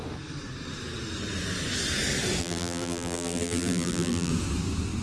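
Airplane passing overhead: rushing engine noise that swells to its loudest about four seconds in, then fades.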